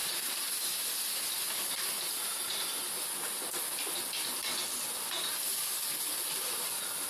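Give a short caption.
Tomato masala sauce simmering and sizzling steadily in a frying pan.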